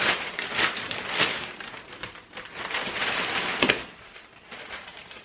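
Parcel packaging rustling and crinkling as it is handled, paper and plastic in a quick run of rough scrapes that die down about four seconds in.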